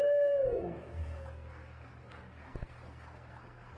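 A single voice letting out a loud, held cheer right after the ceremonial first pitch, lasting under a second and dropping in pitch as it ends, followed by faint crowd noise.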